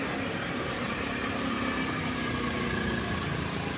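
A motorcycle's small engine running as it passes along the road, over steady traffic noise.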